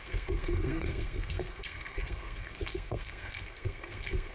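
Two people eating rice and curries with their hands: wet chewing and mouth sounds, and fingers mixing and squishing food on steel plates, heard as irregular small clicks and soft thumps.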